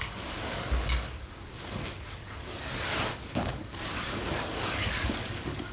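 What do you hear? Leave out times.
Close handling noises at the microphone.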